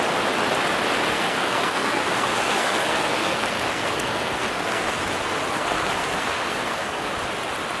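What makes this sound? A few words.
sprinkler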